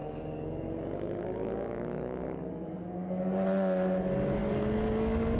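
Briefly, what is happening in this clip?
Several sport motorcycle engines revving through a corner, their overlapping pitches rising and falling as the bikes pass.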